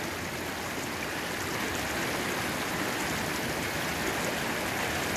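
Small mountain stream rushing steadily over rocks and stones.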